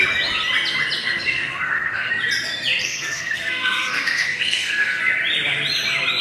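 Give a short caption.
White-rumped shama singing: a loud, continuous run of varied, quick whistled notes and phrases that pack closely together without a break.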